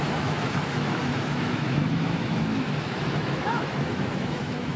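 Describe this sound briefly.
Steady rush of surf and wind on the beach.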